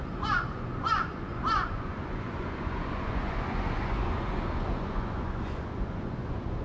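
A crow cawing four times in quick succession, then once more faintly a few seconds later, over a steady low hum of city traffic.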